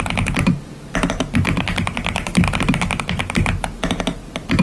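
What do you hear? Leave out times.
Fast, continuous typing on a Cyberboard Terminal mechanical keyboard fitted with Aqua King linear switches and a three-layer tape mod.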